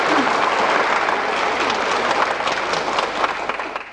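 Audience applauding, a dense clapping from many hands, fading out quickly near the end.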